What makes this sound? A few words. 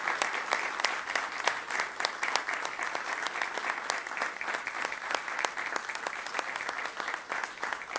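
applause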